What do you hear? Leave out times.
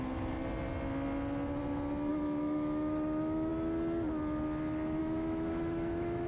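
2008 Honda CBR1000RR's inline-four engine at track speed, heard from on board over a rush of wind noise. Its pitch climbs under acceleration and steps at gear changes.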